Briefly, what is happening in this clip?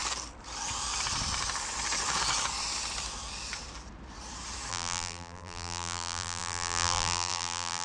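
Micro 1/28-scale electric RC drift car running, its small motor and gear drive whining in surges as it speeds up and eases off. The sound breaks off sharply several times.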